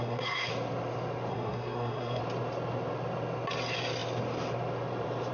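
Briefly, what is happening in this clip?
A utensil scraping and clinking against a pan while buttered, toasted breadcrumbs are spread over mac and cheese.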